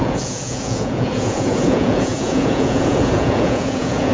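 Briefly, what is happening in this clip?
Two TTC T1 subway trains passing each other, wheels clacking and squealing over the track crossover.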